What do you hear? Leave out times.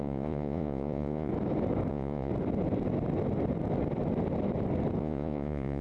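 Steady rumble of wind on the microphone and tyres rolling on tarmac as a handcycle rides along a main road.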